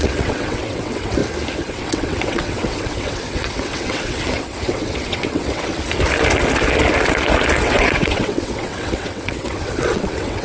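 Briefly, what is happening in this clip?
Bicycle tyres rolling over a gravel forest road.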